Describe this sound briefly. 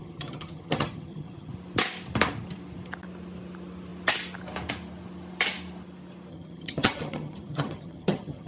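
Irregular sharp taps, clicks and knocks from hand work on metal parts, some coming in quick clusters, over a steady low hum.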